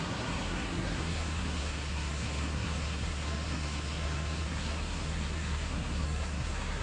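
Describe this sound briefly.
John Deere wheel loader's diesel engine running steadily, driving its front-mounted snowblower, with a continuous rush of snow blown up the chute into a dump trailer.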